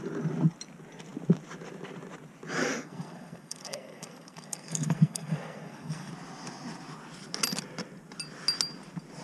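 Climbing hardware clinking and scraping, with rustling of a nylon jacket and hands scuffing on granite as a climber works up a crack. Scattered sharp clicks, busiest about seven to eight and a half seconds in, with a brief rush of noise about two seconds in.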